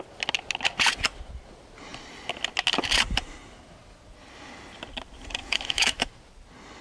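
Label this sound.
shotgun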